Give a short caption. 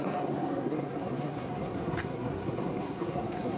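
Diced onion sizzling steadily in bubbling butter in a pot.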